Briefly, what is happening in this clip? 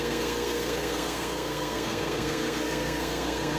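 Carpet steam-cleaning (hot-water extraction) machine running with a steady hum while its floor wand is drawn across the carpet, sucking up water.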